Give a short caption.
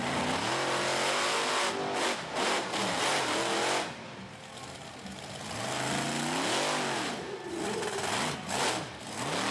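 Monster truck engines revving hard during freestyle runs, the pitch swinging up and down over and over.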